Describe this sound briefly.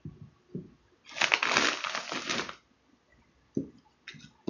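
Parchment paper crinkling under a whole watermelon as it is shifted, in several bursts.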